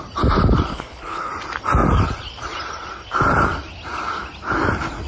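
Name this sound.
footsteps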